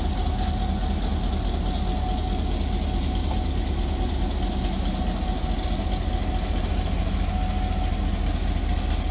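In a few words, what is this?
diesel locomotive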